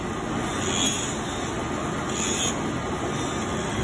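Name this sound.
leather machine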